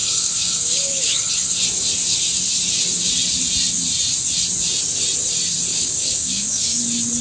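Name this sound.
insects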